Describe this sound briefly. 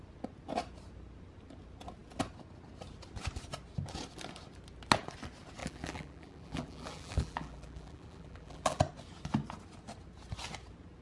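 Packaging being opened by hand: irregular tearing, crinkling and rustling of wrapping, with scattered sharp clicks and taps.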